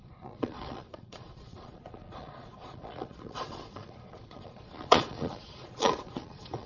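Knife blade scraping and slitting the packing tape on a small cardboard box, a low scratchy rasp, then the box being handled, with a few sharp knocks and taps of cardboard in the last two seconds.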